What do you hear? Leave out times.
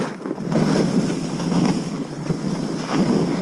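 Snow hissing and swishing under a downhill slide through powder, with wind buffeting the camera microphone.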